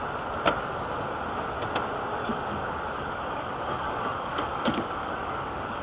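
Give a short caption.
Scattered light clicks and knocks of hands and parts being worked into place inside a car's engine bay.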